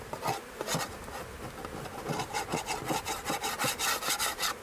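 Beehive inner cover being scraped clean of burr comb, a run of quick rasping strokes that come thicker near the end, with honeybees buzzing throughout.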